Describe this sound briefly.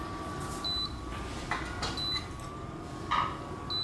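Induction cooktop running with a steady hum and a constant thin whine, its built-in cooling fan on. Metal chopsticks click against the wire grill rack a few times, and three short high beeps sound.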